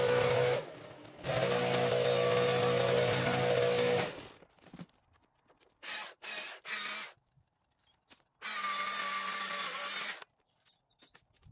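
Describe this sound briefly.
Stihl MSA 220 battery chainsaw running in trigger bursts, cutting into the hedge.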